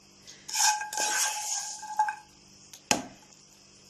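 Wooden spoon scraping and knocking against a frying pan while fried walnuts are spooned out, the pan ringing briefly about a second in. A single sharp knock follows about three seconds in, then a faint tick.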